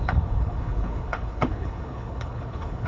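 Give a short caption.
Light, irregular clicks and taps of small metal parts and hand tools as a brake-line nut is being worked onto a stud in a car's engine bay.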